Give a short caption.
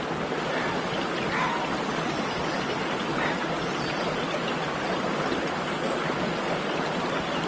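Shallow rocky stream running over stones: a gentle, steady rush of water that does not change.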